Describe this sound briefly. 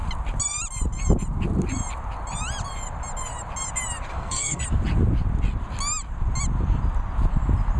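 Dog's blue fish-shaped squeaky toy squeaking as a cocker spaniel chews it.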